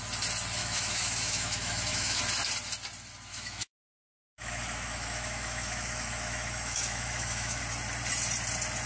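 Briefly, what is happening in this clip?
Goldoni Aster 45 compact tractor running steadily under load while driving its PTO flail mower, the Sicma TE 160, whose spinning rotor shreds grass and adds a hiss over the engine drone.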